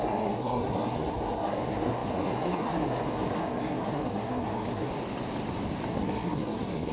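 Steady low rush of ocean surf on the beach, mixed with wind rumbling on the microphone.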